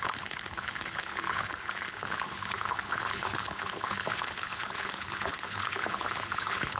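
Curry leaves, pandan leaves and green chillies deep-frying in hot oil: a steady, dense bubbling crackle.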